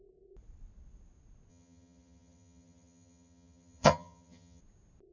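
A single shot from an Uragan 2 PCP air rifle firing a 5.5 mm pellet: one sharp crack about three and a half seconds in, followed by a short ring.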